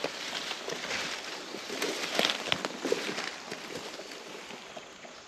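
Crackling rustle of dry leaves and brush with many small snaps, starting abruptly and loudest around the middle.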